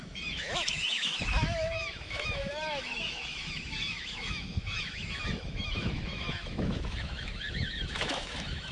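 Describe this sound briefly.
Wind buffeting the microphone throughout.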